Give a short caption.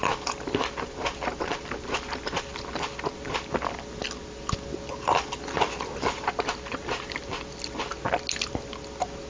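Close-miked biting and chewing of green seedless grapes bitten straight off the bunch: many sharp, irregular crunches with wet chewing between. A faint steady hum runs underneath.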